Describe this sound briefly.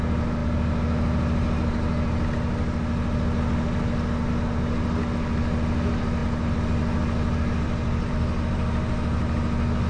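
Peterbilt winch truck's diesel engine running steadily at an unchanging pitch, heard from inside the cab as the truck drives.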